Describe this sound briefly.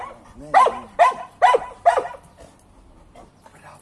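Karelian bear dog barking: a quick run of about seven short barks, each dropping in pitch.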